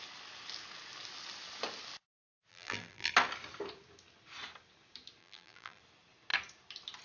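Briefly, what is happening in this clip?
Besan-battered potato and onion pakoras deep-frying in hot oil: a steady sizzle, with the spoon clicking against the pan now and then.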